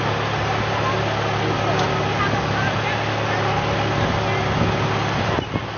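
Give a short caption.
Farm tractor engine running at a steady pace, pulling a hay wagon and heard from the wagon, a constant low hum.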